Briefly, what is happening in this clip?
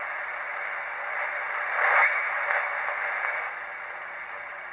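uBitx HF transceiver's receiver in LSB, putting out a steady hiss of band noise and static through its speaker as it is tuned down from about 3 MHz to 2.5 MHz. The noise grows gradually fainter as the tuning moves down toward the cutoff of the newly fitted broadcast-band high-pass filter.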